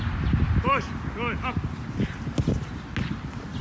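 A soccer ball kicked hard on grass, one sharp thud about three seconds in, with a few lighter knocks before it. Short, high-pitched voices call out in the distance about a second in.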